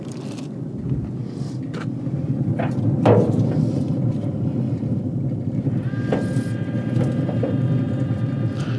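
Handling of a rack of pork spare ribs on the metal grates of an open pellet grill: a few light knocks and one louder clunk about three seconds in, over a steady low rumble. From about six seconds a faint steady high whine comes in.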